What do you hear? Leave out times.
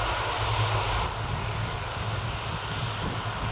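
Four Rolls-Royce RB211-524D turbofans on a Boeing 747-200 freighter spooling up for take-off.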